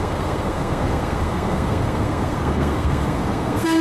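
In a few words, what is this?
train horn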